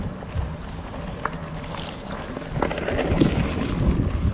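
Wind noise on a mountain bike's action-camera microphone while riding, with scattered knocks and rattles from the bike over the ground; it grows louder about two and a half seconds in.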